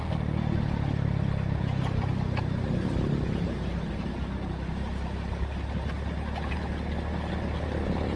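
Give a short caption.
Honda Tiger motorcycle's engine running steadily as the bike is ridden along a road.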